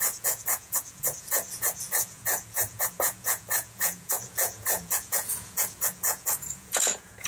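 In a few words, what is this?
pencil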